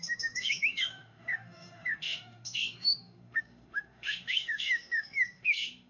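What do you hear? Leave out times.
Male greater green leafbird (cucak ijo) singing in repeated bursts of fast, chattering notes that sweep up and down in pitch, with short pauses between phrases.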